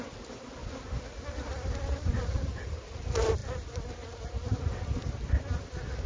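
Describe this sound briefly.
Italian honeybees buzzing in numbers around an opened hive, a steady hum.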